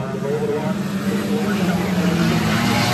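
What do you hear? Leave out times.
A pack of Lightning Rods oval-racing saloon cars racing round the track, their engines running hard with a wavering pitch that rises and falls as the drivers work the throttle.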